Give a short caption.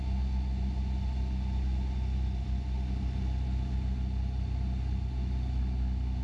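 Cessna 172's piston engine and propeller droning steadily in flight, heard inside the cockpit.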